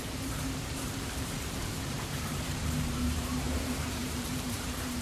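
Heavy rain pouring steadily onto roofs and pavement, a dense even hiss. Under it runs a steady low hum.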